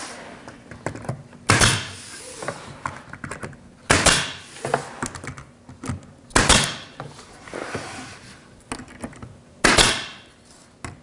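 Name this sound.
nail gun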